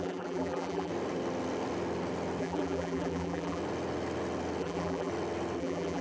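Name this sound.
engine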